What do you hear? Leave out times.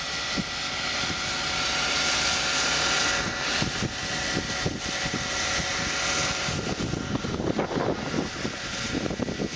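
An engine running steadily at an even pitch, with wind buffeting the microphone in gusts.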